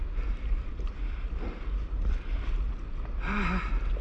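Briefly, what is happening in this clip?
Wind buffeting a microphone held low over the sea.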